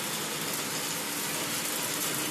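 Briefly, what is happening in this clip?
Bus engine and cabin noise from the driver's cab: a steady mechanical hum with road noise as the bus rolls slowly.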